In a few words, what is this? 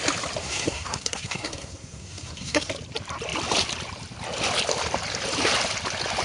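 water splashing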